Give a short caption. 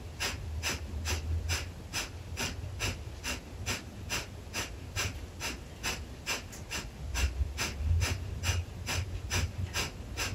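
Breath of fire.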